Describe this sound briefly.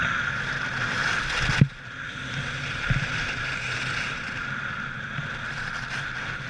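Skis scraping and hissing over packed snow with wind buffeting the microphone during a downhill run, the rush swelling and easing with each turn. Scattered sharp knocks come through it.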